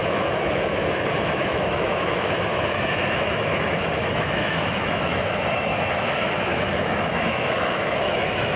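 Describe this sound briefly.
Lockheed Martin F-35B's jet engine and lift fan roaring steadily in a STOVL hover, with a whine running through the roar.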